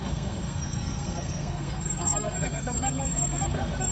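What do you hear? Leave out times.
A vehicle's engine running steadily at walking pace, a constant low hum heard from inside the cabin.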